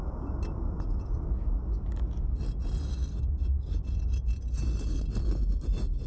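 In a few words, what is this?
clinks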